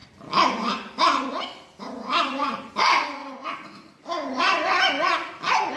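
Yorkshire terrier giving a run of wavering barks and yowls, about eight calls in a row with short gaps between them.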